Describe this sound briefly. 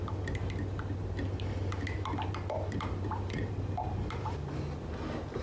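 A spoon stirring melted butter in a small ceramic cup: faint, irregular light clicks and taps of the spoon against the cup, over a faint low hum.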